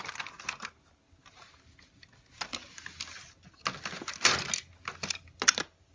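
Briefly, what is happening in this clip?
Clear plastic packaging bags crinkling and crackling as they are handled.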